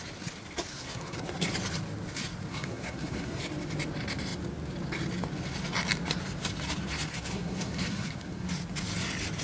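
Creased printer paper being pleated and pressed between fingers: soft rustling with sharper crackles of the folds, clustered about two seconds in and again around six seconds and near the end, over a low steady hum.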